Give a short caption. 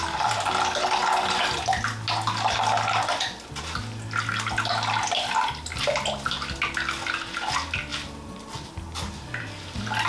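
Coconut milk pouring and splashing into a bowl as wet grated coconut is squeezed by hand through a mesh strainer.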